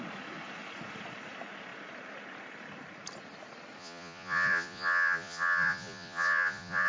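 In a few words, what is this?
bird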